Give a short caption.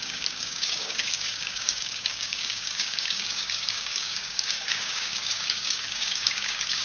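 A fine spray of watering water falling on potted succulents, a steady rain-like patter of drops hitting soil, leaves and plastic pots.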